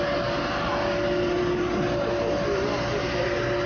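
Steady drone of running machinery, with two held tones over a constant noise.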